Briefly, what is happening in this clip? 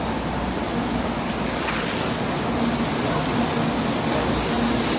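Shinkansen bullet train moving along the platform.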